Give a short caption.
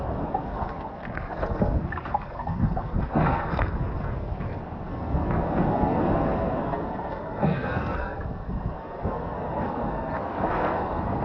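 Shallow surf washing and sloshing around a GoPro held at the water surface, with a steady low rumble of moving water and a few sharper splashes against the camera.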